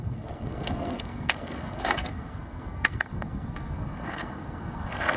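Skateboard on asphalt: a low rumble of the wheels, broken by several sharp clacks as the board knocks down onto the ground.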